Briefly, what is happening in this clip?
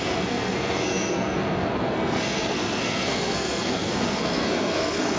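A train running through the station, a steady rumble with a low hum under it, and the wheels squealing in several high-pitched bouts.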